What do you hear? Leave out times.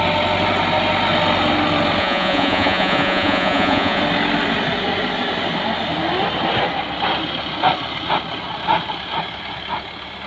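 Massey Ferguson 375 tractor's four-cylinder diesel engine working as it pushes soil with its front blade, growing louder as it comes close and fading as it pulls away.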